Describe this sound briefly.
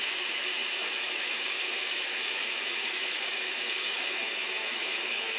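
Countertop blender running at a steady speed, blending a liquid mix of mango, condensed milk and milk with gelatin.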